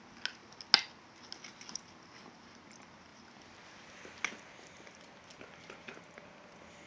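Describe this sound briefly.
Two small dogs gnawing elk antlers: scattered clicks and scrapes of teeth on antler.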